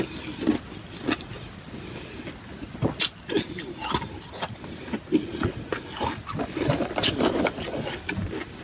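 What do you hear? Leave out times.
Close-up chewing and crunching of powdery freezer-frost ice, with many sharp, irregular crunches.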